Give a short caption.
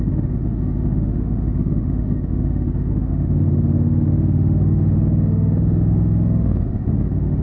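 Triumph Scrambler 1200 XC's 1200 cc parallel-twin engine and exhaust running under way, the revs climbing and falling again and again.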